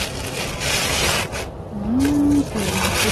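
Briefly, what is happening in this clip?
Irregular rustling and crinkling, as of dry debris or wrappings being disturbed.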